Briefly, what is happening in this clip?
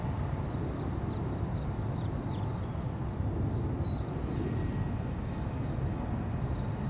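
Outdoor ambience: a steady low rumble.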